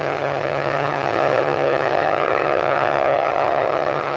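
Aircraft engines running loudly and steadily, a dense noise with a low steady hum underneath, swelling slightly about one and a half seconds in.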